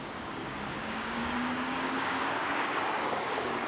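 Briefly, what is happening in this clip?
Supercar engines pulling away through town streets.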